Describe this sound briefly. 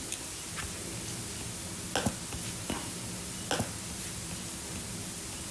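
A few sharp stylus taps on a tablet screen.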